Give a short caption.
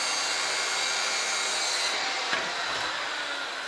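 Handheld circular saw cutting through a wooden board, a steady loud whine and rasp of the blade in the wood.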